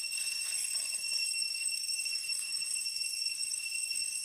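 Cicadas droning: a steady, high-pitched whine that does not change. A few faint clicks come in the first second and a half.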